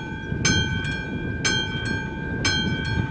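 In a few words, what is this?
crossing bell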